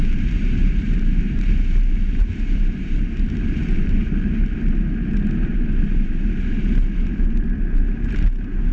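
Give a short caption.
Steady wind rush on the microphone and road noise from a velomobile rolling along asphalt at speed, with a couple of faint knocks from bumps in the road.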